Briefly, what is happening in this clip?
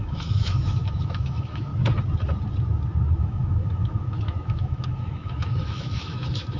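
Road and engine noise heard inside a moving car's cabin: a steady low rumble with a faint steady whine above it, and now and then a light click or knock.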